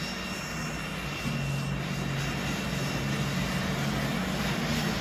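Business jet's rear-mounted turbofan engines running as it taxis: a steady rushing noise with a thin, steady high whine.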